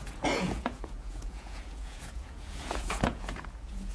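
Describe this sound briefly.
Paper rustling as book pages are leafed through, with scattered soft clicks and a few low handling thumps.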